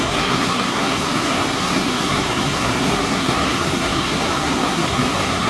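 Small waterfall pouring over a concrete dam wall onto a heap of branches: a loud, steady rush of falling water.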